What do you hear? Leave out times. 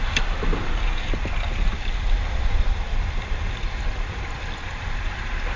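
Tidal current sloshing and swirling against a plastic kayak hull beside a concrete bridge piling, with wind rumbling on the microphone.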